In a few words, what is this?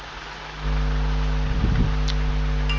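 hum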